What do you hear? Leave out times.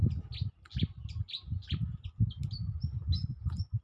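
Small birds chirping again and again in short high calls.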